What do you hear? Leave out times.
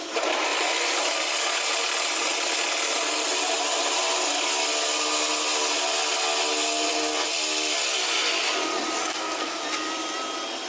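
Excavator-mounted crusher bucket grinding waste concrete railway sleepers, over the steady run of the excavator's engine and hydraulics.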